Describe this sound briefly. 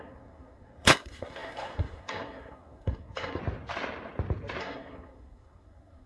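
Gunfire.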